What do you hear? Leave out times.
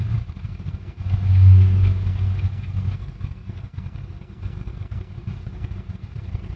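Low, steady rumble of motor traffic.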